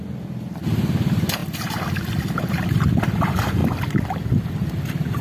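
Water rushing along a narrow concrete irrigation channel, a steady noisy wash that gets louder about half a second in, with scattered short clicks and knocks over it.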